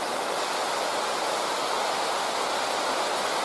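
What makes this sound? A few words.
ambient noise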